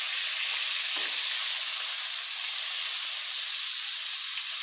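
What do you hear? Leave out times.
Chopped tomatoes frying in hot oil in a metal kadai, sizzling steadily, with a spatula scraping and stirring through them a few times.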